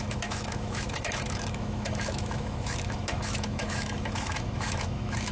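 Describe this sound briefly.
Socket ratchet wrench clicking in quick, irregular runs while a mounting nut on a truck air spring is tightened.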